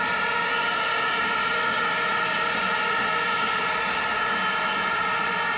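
Packed basketball-arena crowd making a loud, sustained din of many held tones at once, like a mass of whistles or horns. Near the end the held tones stop and give way to a general crowd roar.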